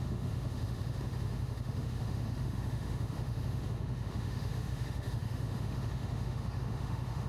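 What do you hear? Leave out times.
Motorcycle engine running steadily at an even pitch, with no revving.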